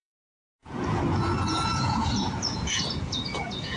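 Silence for the first second, then faint outdoor ambience: a low background rumble with small birds chirping, many short high notes repeating through the rest.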